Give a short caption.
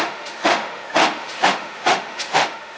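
GWR 4300 class 2-6-0 steam locomotive No. 5322 pulling away from a station.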